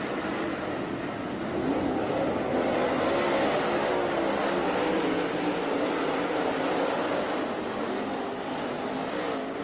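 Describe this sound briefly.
A pack of dirt late model race cars with V8 engines racing around a dirt oval, many engine notes overlapping and rising and falling as the cars pass.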